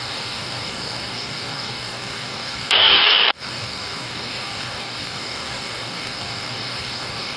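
Steady hiss of the aircraft's cockpit intercom audio in flight. About two and a half seconds in, a sudden loud burst of static cuts in for just over half a second and stops abruptly, like a radio squelch burst or a keyed microphone.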